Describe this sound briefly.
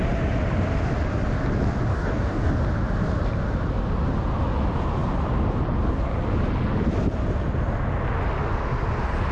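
Steady road and wind noise of a car being driven, a deep rumble with a faint steady hum.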